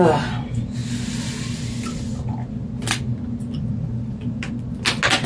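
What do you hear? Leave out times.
A person's short voiced sigh falling in pitch.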